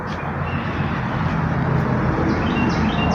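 A songbird singing a quick run of about four repeated high chirping notes near the end, over a steady outdoor background hiss and a low rumble.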